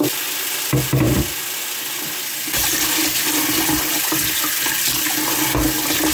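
Tap water running into a plastic bowl of wild fennel in a sink, with splashing as a hand swishes the fennel in the water, briefly louder about a second in and again near the end.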